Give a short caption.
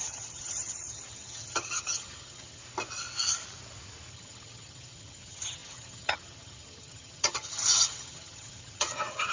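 Stir-frying: a metal spoon stirs and scrapes broccoli, red pepper and onion around a stainless steel frying pan as they sizzle in olive oil, in irregular strokes with short pauses between.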